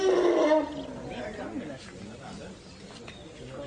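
A young elephant calf's long, high squealing call, held steady and then falling in pitch as it ends less than a second in, at milk-bottle feeding time. Quieter voices follow.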